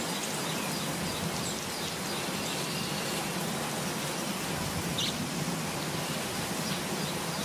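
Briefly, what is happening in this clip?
Steady rain falling on tree foliage, an even hiss, with a bird calling now and then.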